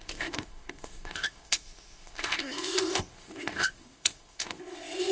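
High-lift farm jack pumped inside a crushed 2007 Dodge Ram 2500 cab: its ratchet clicks with the handle strokes. Twice the bent cab metal gives a long, slightly rising creak as the roof is forced back out.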